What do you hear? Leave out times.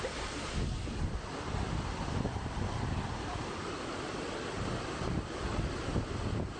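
Düden Creek rushing steadily over a low ledge of white-water rapids.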